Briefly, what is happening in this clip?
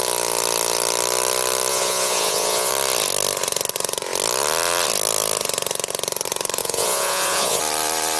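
Gas-powered ice auger's two-stroke engine running hard while it drills through lake ice, its pitch dropping and rising again several times as the bit bites and frees up.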